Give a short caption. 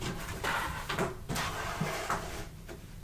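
Fabric-covered tablet keyboard covers being slid across a wooden tabletop and pushed together side by side, with scraping and a few knocks.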